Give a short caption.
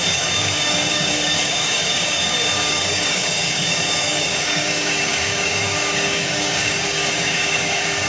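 A CNC router's air-cooled HSD 4.5 kW spindle runs at speed while a small engraving bit cuts letters into granite. The spindle gives a steady whine over the grinding of the bit in the stone, unbroken throughout.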